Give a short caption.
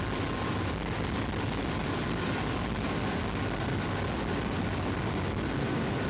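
A crew boat's marine diesel engines running under way, heard in the engine room as a loud, steady, deep drone with a faint steady whine above it.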